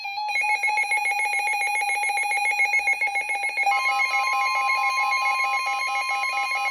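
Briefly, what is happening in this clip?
Several NOAA weather alert radios sounding their alarms together for a received flash flood warning: rapid beeping at different pitches.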